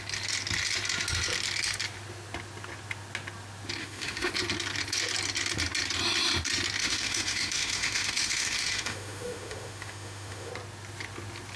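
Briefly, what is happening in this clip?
Magnetic precision screwdriver backing small screws out of a Samsung Galaxy Note 2's back housing.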